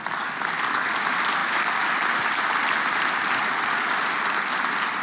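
A large audience applauding, many hands clapping together in a dense, steady wash.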